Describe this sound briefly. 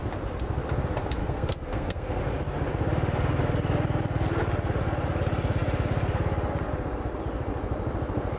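Motorbike engine running with wind rumble on the microphone.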